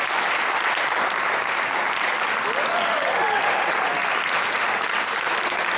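Audience applauding steadily, with a voice briefly calling out about two and a half seconds in.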